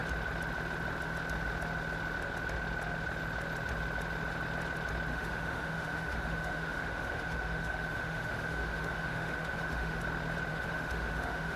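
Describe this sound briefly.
Road roller engine running steadily: a low rumble with a constant high whine over it.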